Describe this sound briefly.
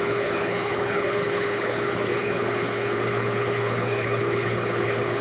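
Commercial upright vacuum cleaner running steadily as it is pushed over carpet, a constant motor hum with a steady tone.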